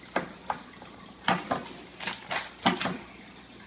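Soft clicks and knocks, about eight over a few seconds, as a small plastic toy figure is handled and set down on a wooden tabletop.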